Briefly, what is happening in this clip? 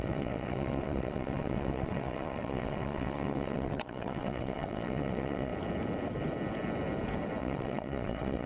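Mountain bike rolling fast downhill on a road: loud wind rush on the microphone over steady tyre rumble, with frequent small knocks and rattles over the bumps.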